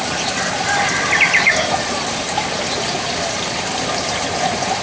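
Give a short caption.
Steady trickle of running water, with a few brief bird chirps and a couple of sharp clicks.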